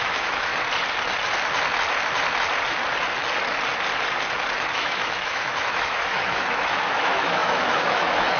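Large stadium crowd cheering and clapping, a dense steady noise that swells slightly near the end, on a 1940s film soundtrack.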